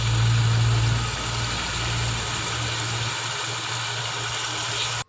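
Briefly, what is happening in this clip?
Spiced tomato masala bubbling as it simmers in a pot, a fine steady hiss of bubbles over a steady low hum.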